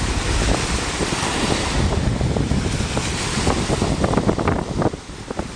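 Small waves breaking and washing up onto a sandy beach, with wind buffeting the microphone and a rumble that dips briefly about four and a half seconds in.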